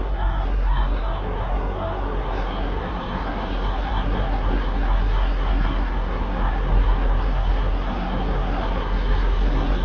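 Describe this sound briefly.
Class 185 diesel multiple unit's Cummins QSK19 diesel engines idling with a steady low hum.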